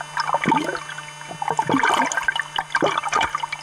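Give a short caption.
Underwater sound through a camera housing.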